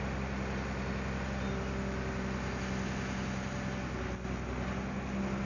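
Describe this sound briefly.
Hydraulic excavator's diesel engine running steadily under load as it digs out a sand-filled drainage ditch, heard from the operator's seat.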